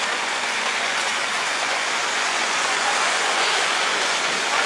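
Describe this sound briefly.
Light rain pattering steadily on wet pavement and stall canopies, with a few sharp drips.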